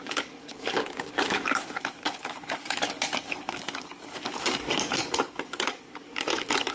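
Clear plastic blister tray and cardboard box of a car cigarette-lighter splitter being pulled apart and handled: a run of irregular sharp clicks, taps and crackles of stiff plastic.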